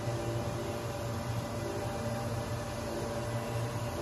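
Ecopolymer KDM-360 dewatering screw press running under load, squeezing water out of wet plastic film: a steady machine hum over an even hiss.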